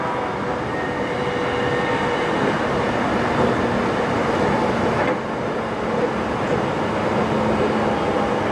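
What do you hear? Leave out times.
Aoimori Railway electric train running, heard from inside the passenger car: steady rolling and rail noise.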